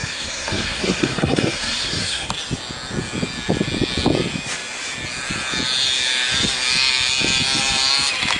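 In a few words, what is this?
motorcycle engine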